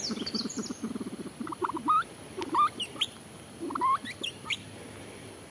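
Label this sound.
pheasant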